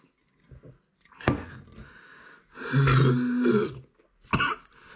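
A man clearing his throat and coughing right after downing a can of beer: a sharp knock about one and a half seconds in, a loud throat-clear lasting about a second around the middle, and a short sharp cough near the end.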